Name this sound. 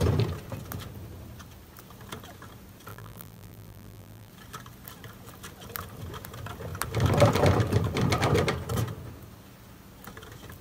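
exercise wheel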